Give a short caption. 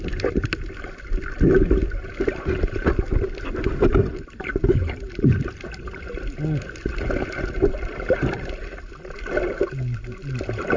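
Muffled underwater gurgling and bubbling with irregular knocks and thuds, heard through a camera held below the surface beside a fish trap net being handled.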